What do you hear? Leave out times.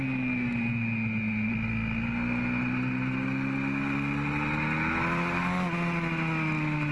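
Single-cylinder four-stroke engine of a YCF 125cc pit bike, heard on board, revving hard on a track. Its pitch climbs under acceleration, steps down abruptly at each gear change and sinks as the bike slows into corners.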